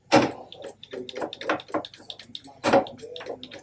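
Tools and metal parts being handled on a truck floor: irregular clanks, scrapes and small knocks, with two louder knocks about a third of a second in and about three seconds in.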